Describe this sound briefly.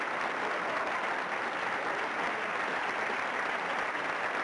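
Steady applause from a large crowd, a dense even clatter of clapping at a constant level.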